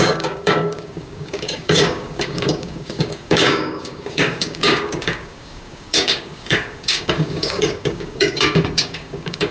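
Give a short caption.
Irregular clinks, knocks and rattles of a metal mesh cart basket and its bolts being handled and fitted together during assembly.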